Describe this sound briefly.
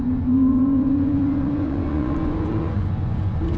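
Porsche 911 Turbo's flat-six engine pulling hard through the gears, with its note rising under full throttle and quick gear changes.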